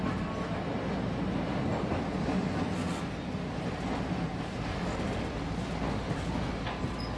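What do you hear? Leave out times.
A Manyosen street tram running along its track, heard from inside the car: a steady rumble of wheels on rails with a low hum.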